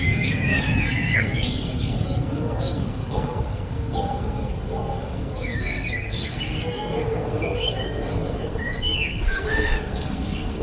Nice pond in this village, sounds of nature. Recorded with a Zoom h2n.